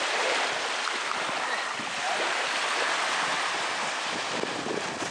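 Surf washing on the shore in a steady wash, with some wind on the microphone.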